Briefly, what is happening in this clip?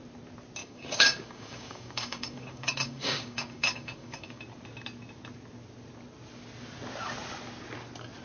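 Metal engine parts and hand tools clinking and tapping against a Harley-Davidson cylinder head as it is fitted in the frame: scattered light clicks.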